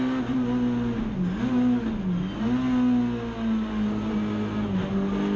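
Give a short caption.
Race car engine heard from inside the cockpit, run hard. Its pitch repeatedly climbs under acceleration and drops sharply on gear changes and braking for the bends.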